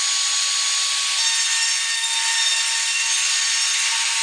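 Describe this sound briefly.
Woodworking power tools running in turn. First come steady machine runs, including a plunge router cutting a circular groove in plywood with a circle jig.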